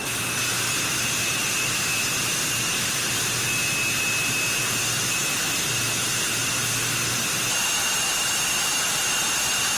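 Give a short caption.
CF-188 Hornet jet engines running on the ground: a steady jet whine with high, constant ringing tones over the rush of the exhaust.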